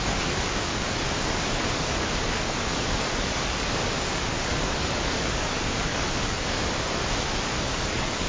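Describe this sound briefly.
Steady, loud static hiss across the whole range from low to high pitch, unchanging throughout, with no other sound.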